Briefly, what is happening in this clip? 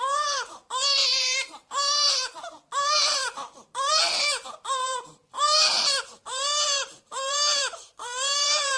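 A baby crying hard.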